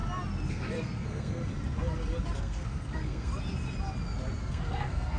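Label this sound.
minibus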